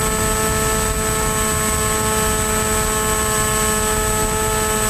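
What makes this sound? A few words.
RC plane motor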